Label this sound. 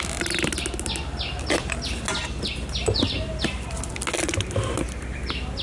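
bird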